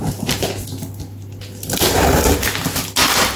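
Cardboard shipping box being handled and opened: faint scraping and rustling of cardboard, then a short loud rip about three seconds in as the taped flap is pulled open, and a knock at the very end.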